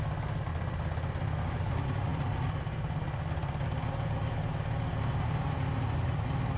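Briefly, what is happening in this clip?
A 6.5 hp single-cylinder four-stroke petrol engine running steadily just after being started, turning a belt-driven FFC 15 grain-flour grinder.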